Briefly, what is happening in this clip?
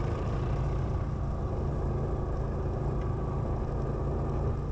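Quad bike engine running steadily while riding a gravel track.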